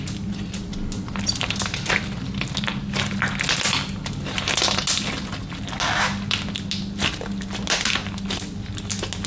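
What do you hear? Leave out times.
Clear slime packed with plastic pony beads squeezed and kneaded by hand, giving irregular crackling and clicking with a few louder pops.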